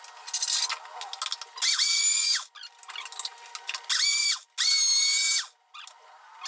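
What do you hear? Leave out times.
Kitchen mixer grinder blending a smoothie in four short pulses. Each time its motor whines up to speed and winds back down.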